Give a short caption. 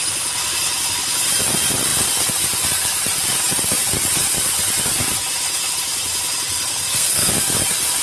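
Engine-driven bandsaw sawmill running steadily, with a high whine and the rattle of its drive and feed mechanism.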